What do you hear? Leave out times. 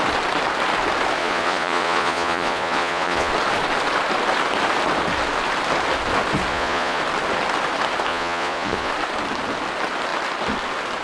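Steady rain with heavy single drops ticking.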